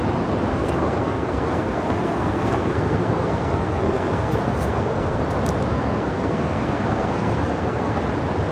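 River water flowing, a steady, even rushing noise that does not change. A few faint ticks sound about four and a half and five and a half seconds in.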